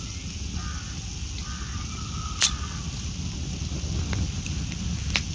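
Campfire burning, with two sharp pops of burning wood, about two and a half seconds apart.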